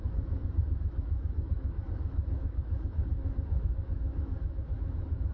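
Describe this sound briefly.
Steady low rumble and hum of a standing passenger train, its diesel locomotive idling.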